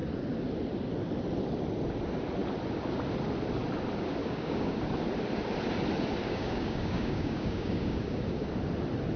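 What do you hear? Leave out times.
Ocean surf breaking and washing up the beach in a continuous rush, with wind buffeting the microphone.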